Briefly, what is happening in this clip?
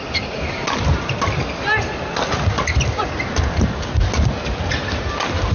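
A long badminton doubles rally: repeated sharp cracks of rackets striking the shuttlecock.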